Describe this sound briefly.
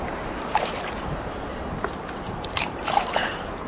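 Surf water sloshing and lapping around a wading angler, with a few brief splashes or knocks scattered through.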